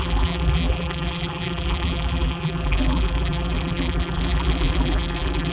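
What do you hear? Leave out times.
Steady outdoor background noise.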